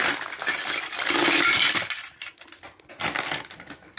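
Plastic LEGO DUPLO bricks clattering and a clear plastic bag crinkling as a bag of bricks is shaken and emptied, a dense rattle for about two seconds, then a few separate clicks of bricks being picked up and set down.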